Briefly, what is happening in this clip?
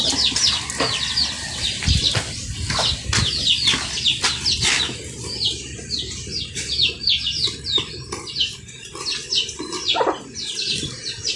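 Small birds chirping rapidly and continuously, with occasional sharp knocks of a kitchen knife striking a wooden chopping board as fish are split open.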